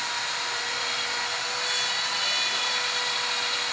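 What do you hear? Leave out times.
DeWalt router spindle on a CNC router running at full speed with a steady high whine, its bit engraving a groove into MDF board.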